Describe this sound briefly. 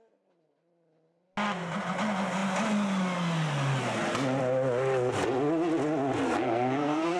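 Rally cars at full attack on a gravel stage, one after another, their engines revving hard and rising and falling in pitch through gear changes, with tyre and gravel noise as they slide through the corner.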